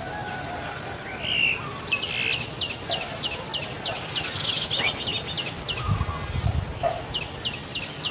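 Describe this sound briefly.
Insects in the grass.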